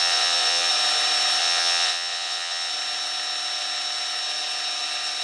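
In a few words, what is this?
milling machine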